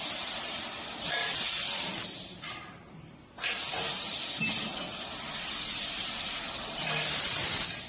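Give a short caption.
Fiber laser tube cutting machine's cutting head hissing steadily with its high-pressure assist-gas jet as it cuts metal tube.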